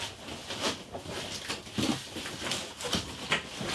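Large corrugated cardboard box and its inner cardboard packing being pulled open by hand: repeated scraping, rubbing and rustling of cardboard against cardboard, with some squeaky strokes.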